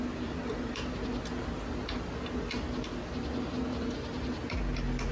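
Scattered, irregular light clicks and ticks of a hand tool working the gaming chair's metal bolts as they are checked for tightness. A low steady hum comes on near the end.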